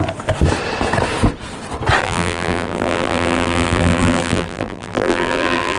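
Cardboard sliding against cardboard as a plain inner box is drawn out of a printed toy box: a scraping, rubbing slide lasting a couple of seconds, with a few taps of handled cardboard before it and a knock about four and a half seconds in.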